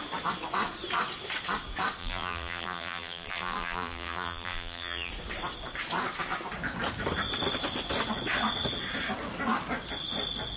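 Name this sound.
insects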